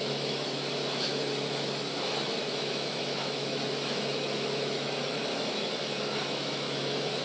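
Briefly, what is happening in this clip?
BRAUN high-pressure billet grinding machine grinding a steel billet: a loud, steady grinding hiss over a motor hum as the wheel works along the bar.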